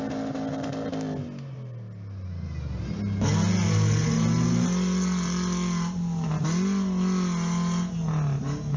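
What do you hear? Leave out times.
Engine of a modified off-road 4x4 revving hard under load in deep mud. Its pitch climbs and drops again and again as the driver works the throttle.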